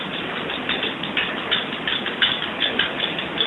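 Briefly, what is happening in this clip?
Teaspoon stirring a spoonful of sugar into a glass of tea, faintly clinking against the glass in quick, irregular light taps.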